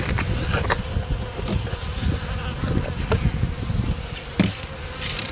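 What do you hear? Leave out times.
Honeybees buzzing steadily around an open hive, over a low rumble.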